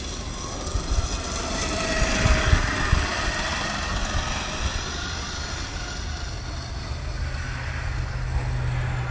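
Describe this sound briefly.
Kyosho Blizzard RC snowcat's electric motor and gearbox whining, the pitch gliding up and down and the sound swelling and fading in waves as it drives back and forth over the snow.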